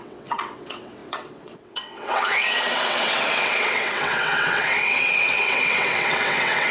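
A spoon clicks and scrapes against glass a few times, then a Cuisinart electric hand mixer starts about two and a half seconds in and runs steadily, creaming butter with brown and white sugar. Its motor whine dips in pitch briefly and comes back up as the beaters work the mix.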